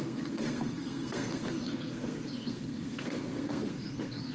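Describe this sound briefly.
Boston Dynamics Atlas humanoid robot moving about: the steady whir of its hydraulic pump.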